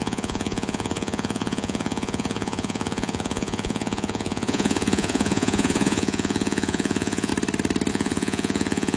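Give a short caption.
Small open fishing boat's engine running steadily under way, with the rush of water and wind over it.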